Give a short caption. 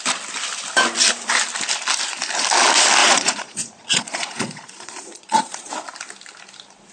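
A plastic bag and loose polystyrene foam beads crinkling and rustling as they are handled, in irregular bursts with short pauses.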